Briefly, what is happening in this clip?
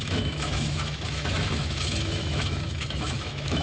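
Engine running steadily at a constant pitch, with rough crackling noise over it.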